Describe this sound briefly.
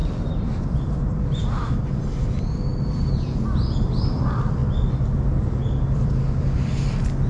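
Birds calling: several short high calls that bend in pitch.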